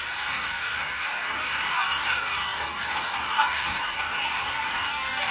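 Steady outdoor ambient hiss with no distinct event.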